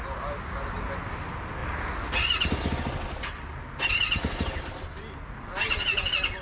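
A motorcycle engine sounding in four short bursts, each under a second, over a steady low rumble.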